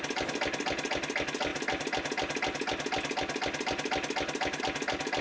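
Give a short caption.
Lister CS single-cylinder diesel stationary engine running steadily with an even, regular beat.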